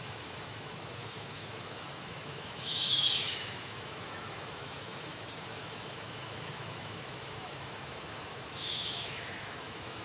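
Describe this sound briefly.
Forest ambience: a steady, high insect drone.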